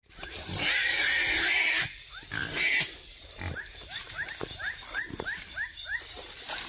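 Wild boar squealing loudly for about a second and a half, then a second, shorter squeal. A run of short falling chirps, about two a second, follows.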